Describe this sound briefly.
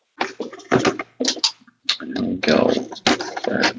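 Clear plastic shrink wrap being pulled off a cardboard box, crinkling in short, irregular crackles.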